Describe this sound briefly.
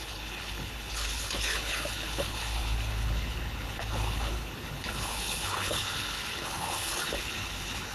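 A metal spoon stirs and scrapes through ackee and saltfish frying in a pot over a fire, over a steady sizzle.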